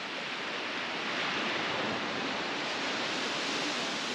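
Surf breaking and washing up a sandy beach: a steady hiss of waves that cuts in abruptly about a third of half a second in.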